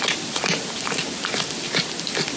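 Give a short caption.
A domestic cat chewing and crunching through a baby rabbit's bones. Sharp, rapid crunches come in three busy spells, with sparser, quieter chewing between them.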